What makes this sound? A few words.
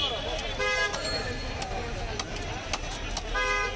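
vehicle horn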